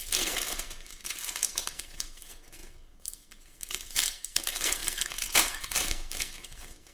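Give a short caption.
Shiny foil trading-card pack wrappers crinkling and tearing as the packs are opened, in repeated, irregular bursts.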